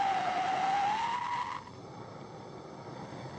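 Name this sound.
gas torch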